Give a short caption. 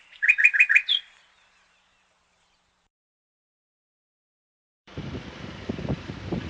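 A small songbird chirping.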